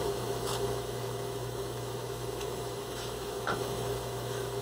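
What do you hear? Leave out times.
Robot monkey head's servo motors whirring in a few short bursts as the head and eyes turn to track a person, over a faint steady electrical hum.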